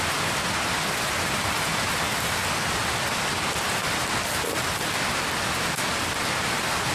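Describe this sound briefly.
A steady, even outdoor hiss, with a few short snaps and rustles of dry branches and brush being gathered and dragged, mostly in the last part.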